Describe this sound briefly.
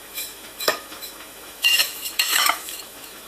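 Metal spoon scraping and clinking against a bowl and a glass baking dish as toasted shredded kadayıf pastry is scooped and scattered, in a handful of short clattering bursts with quiet stretches between.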